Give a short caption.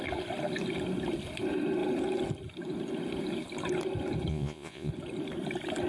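Underwater water noise heard through a camera's waterproof housing.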